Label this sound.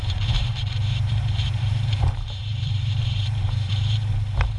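boat engine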